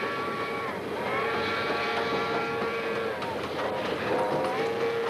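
Steam-locomotive train whistle blowing long, steady blasts, each sliding up at its start and down at its end. One blast ends about half a second in, a second runs to past the middle, and a third starts late and is still sounding at the end. Under them is the steady rumble of the train running on the track.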